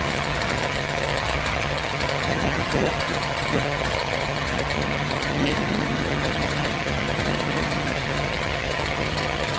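Steady rushing of wind across the microphone in the open, with a few low thumps about two and a half, three and a half and five and a half seconds in.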